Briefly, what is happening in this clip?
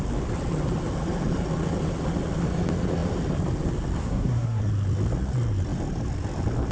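Motorcycle engine running under load on a hill climb, with wind rushing over the bike-mounted microphone.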